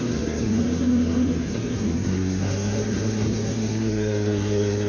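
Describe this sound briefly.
Linhai 300cc 2x4 ATV engine running steadily as the quad rides along a dirt track, its pitch rising and falling a little with the throttle.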